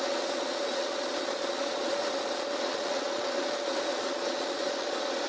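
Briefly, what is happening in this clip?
Steady machinery hum with a constant mid-pitched whine from an ice plant's refrigeration compressor running, its suction line frosted over.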